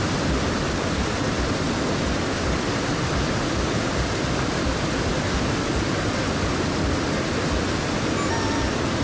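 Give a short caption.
Rushing water of a mountain headwater stream.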